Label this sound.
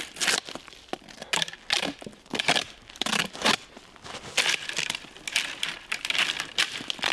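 rustling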